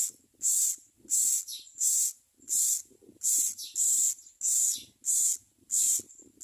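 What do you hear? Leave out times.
Common myna nestlings begging.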